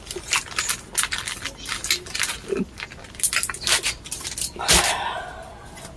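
Chewing a very hard Sour Punch candy close to the microphone: irregular clicking, crunching mouth sounds, with one louder click about three-quarters of the way in.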